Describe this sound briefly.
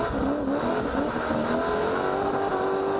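A 900-horsepower short-course off-road race truck's engine at racing speed, heard from the cab, its revs climbing and dropping over and over as the throttle opens and closes.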